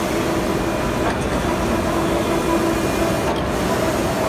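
Large-format solvent inkjet printer (Gongzheng GZC 3202SG with Dimatix Starfire heads) running a print job, its print-head carriage sweeping back and forth across the media with a steady mechanical whir. The whir swells and fades and dips briefly about every two seconds as the carriage makes its passes.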